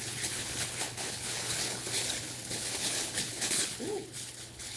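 Tissue paper wrapping rustling and crinkling continuously as hands pull it back and dig through a packed box.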